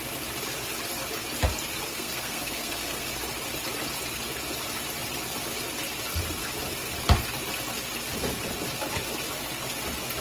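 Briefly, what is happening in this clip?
Whirlpool direct-drive top-load washer filling for the rinse: a steady stream of cold water pouring into the tub. A few sharp knocks stand out over it.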